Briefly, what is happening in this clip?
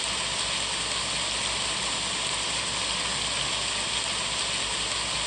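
Heavy rain pouring down in a steady downpour hiss.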